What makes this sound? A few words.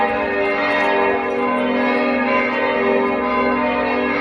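church bell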